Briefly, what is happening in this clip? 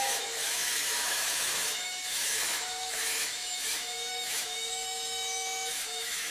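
Wall-climbing remote-control toy car's suction fan and motors whirring steadily as it drives on a wall.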